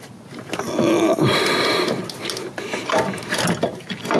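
Rubbing, scraping and light knocks of the unbolted rear engine mount of a 2002 Mazda Protege 5 being worked loose by hand against its bracket and the surrounding parts. There is a scraping stretch about a second in, then scattered clunks and clicks.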